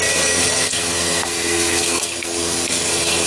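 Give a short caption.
Rustling and scraping from a handheld camera being carried across a lawn, with a few soft knocks, over a steady low mechanical hum.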